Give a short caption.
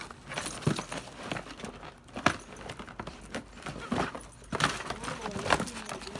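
Dog tearing at and shoving a cardboard box with its mouth and paws: repeated rustling, crumpling and scraping of cardboard, with scattered knocks.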